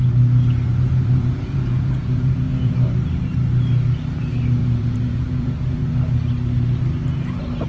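A steady low mechanical hum, like a motor or engine running without change, with a few faint high chirps above it.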